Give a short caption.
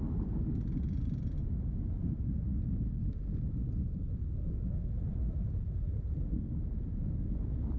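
Wind buffeting the microphone of a camera on a moving road bike: a loud, steady low rumble, with the bike's tyres rolling on rough asphalt underneath.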